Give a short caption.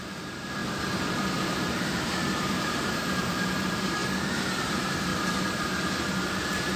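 Machinery of a compressed-air plant running steadily: a constant hum and noise with a high whine that wavers slightly in pitch.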